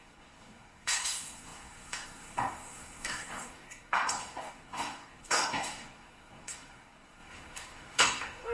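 Metal serving spoon scraping and knocking against a steel wok while scooping food out of it: a string of separate scrapes and clinks, roughly one a second, with a short ringing clink near the end.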